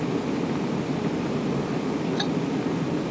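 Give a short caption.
Steady cabin noise inside an Airbus A320 on approach: the engines and the airflow make an even, low rush with a faint steady hum running through it.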